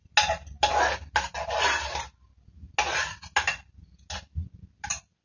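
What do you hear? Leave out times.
A metal ladle stirring and scraping through thick boiled masoor dal in an aluminium pressure cooker, in separate strokes with short gaps.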